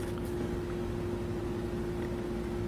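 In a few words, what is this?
machine hum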